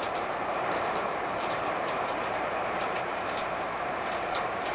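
A steady rushing roar of a tornado's wind, with scattered sharp ticks and crackles over it.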